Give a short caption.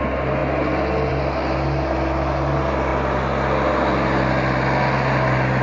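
Caterpillar 236 skid steer loader's diesel engine running steadily while it works a grapple on pine logs.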